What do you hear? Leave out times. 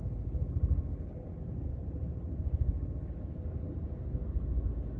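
Low steady rumble of a ship under way, with wind buffeting the microphone in swells and a faint steady machinery hum.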